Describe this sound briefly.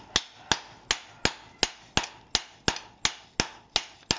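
Hammer blows forging a hot steel cleaver blade on a steel post anvil.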